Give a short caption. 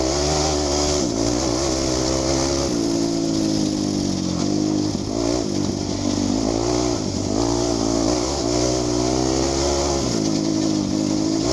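Sport ATV engine at high revs, its pitch climbing and dropping again and again as the rider works the throttle and shifts on a fast dirt track, over a steady high hiss.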